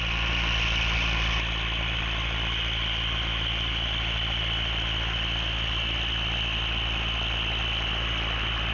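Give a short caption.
Massey Ferguson 265S tractor's diesel engine running steadily under load while pulling a tillage implement through the soil.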